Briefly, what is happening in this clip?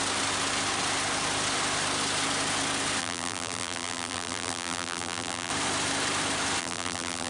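An 18 hp diesel engine driving a multi-blade plastic grinder, running steadily: an even hum with a constant hiss over it, unchanging throughout.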